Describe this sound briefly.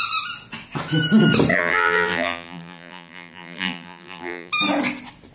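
Chihuahua barking and yipping excitedly in play, mixed with short high-pitched squeaks from a rubber chicken squeak toy.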